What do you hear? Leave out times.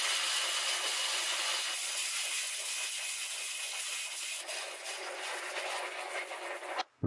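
Band saw blade cutting lengthwise through a thick block of wood.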